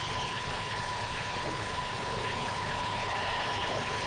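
A bus going past on the street outside, a steady low rumble and hiss heard through the pub's window glass and growing slightly louder near the end, with a faint steady tone running under it.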